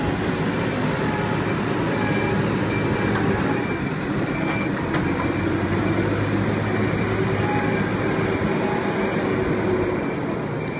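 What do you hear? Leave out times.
Diesel engine of an MST M542 backhoe loader running under working load.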